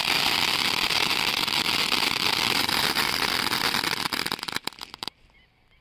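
Diwali 'sundrop' firework spraying sparks with a loud, steady hiss and crackle, which cuts off about five seconds in.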